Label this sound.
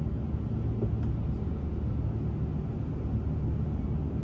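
train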